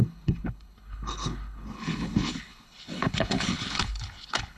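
Engine coolant running and dripping out of a hole drilled in the heater core pipes into a container, with a few sharp taps.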